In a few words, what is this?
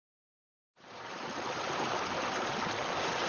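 stream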